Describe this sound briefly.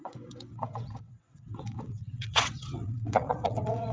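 Aseel roosters clucking.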